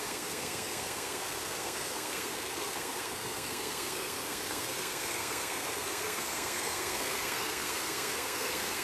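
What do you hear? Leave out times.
Niagara Falls: a huge volume of water pouring over the brink and crashing into the river below, heard close up as a steady, unbroken rush.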